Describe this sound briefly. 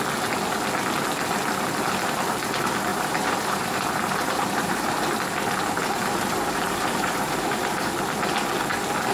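A pan of mixed vegetables cooking on a gas hob, the liquid and olive oil underneath bubbling steadily with fine crackles and pops.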